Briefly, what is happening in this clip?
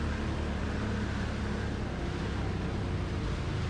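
Quad bike (ATV) engines running steadily under throttle while riding through a flooded mud track, with water and mud splashing.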